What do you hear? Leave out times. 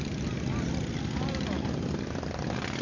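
Motorcycle engine running at idle with a steady low rumble, under background voices.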